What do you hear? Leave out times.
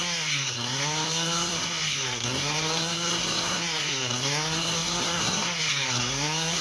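Tanaka TBC-230 brush cutter's 23cc two-stroke engine revved by hand at the carburettor throttle. It climbs from idle to high revs and drops back about half a dozen times.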